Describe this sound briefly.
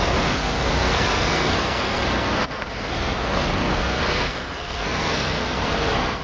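Steady rushing noise heard from inside a moving car on a rain-soaked road: tyres running through standing water, with rain and wind against the car.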